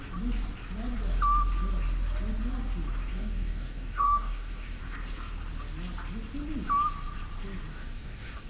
Lachania, Rhodos, Griechenland - Lahania, Taverna Platanos and church square, Eurasian Scops Owl calling at night
Village center at night. The sound of water flowing from a well, and a Eurasian Scops Owl (Otus scops) calling in the bigger one of the Platana Trees at Taverna Platanos. Binaural recording. Artificial head microphone set up on the terasse. Microphone facing south east. Recorded with a Sound Devices 702 field recorder and a modified Crown - SASS setup incorporating two Sennheiser mkh 20 microphones.
Περιφέρεια Νοτίου Αιγαίου, Αποκεντρωμένη Διοίκηση Αιγαίου, Ελλάς, 22 October 2021